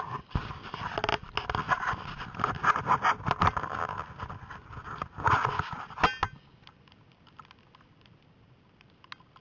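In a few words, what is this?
skis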